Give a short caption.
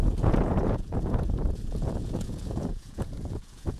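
Mountain bike running fast down a bumpy dirt trail: a continuous rumble of knobby tyres on the ground with constant irregular knocks and rattles from the bike frame and parts over bumps, and wind buffeting the microphone.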